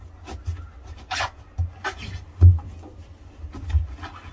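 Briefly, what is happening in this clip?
A cloth rubbing and scrubbing over an LG Tromm front-loading washing machine's rubber door gasket to wipe it dry.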